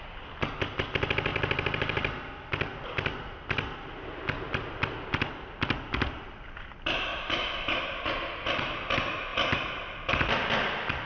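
Paintball markers firing in an indoor hall: a quick string of about a dozen shots a little over half a second in, then single shots and short pairs of shots scattered through the rest.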